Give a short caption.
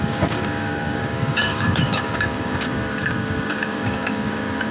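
Hand hammer striking a small steel workpiece with sharp metallic clinks.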